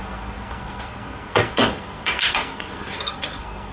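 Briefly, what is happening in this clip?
Metal parts of a Lewmar Ocean winch clinking and knocking as they are handled during strip-down.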